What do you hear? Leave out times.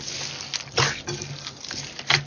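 Hands squishing, pressing and stretching slime: quick wet clicks and pops.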